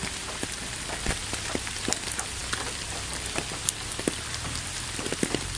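Steady light rain: an even hiss with scattered drops ticking.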